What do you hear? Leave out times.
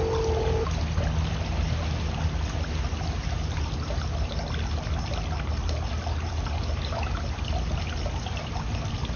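Steady trickle of swimming-pool water running over a low, even hum.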